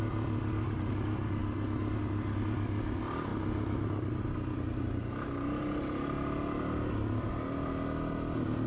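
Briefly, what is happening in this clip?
Dual-sport motorcycle engine running steadily under way on a dirt road, with rushing road and wind noise.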